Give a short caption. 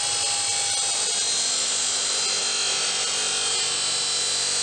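Powerhouse cut-off saw's 355 mm abrasive disc grinding through square steel tubing under the motor's power: a loud, steady, high-pitched grinding screech throughout.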